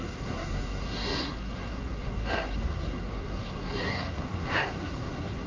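A man breathing hard as he squats with a kettlebell: four short, sharp breaths in the space of a few seconds, the loudest about four and a half seconds in, over a steady low rumble.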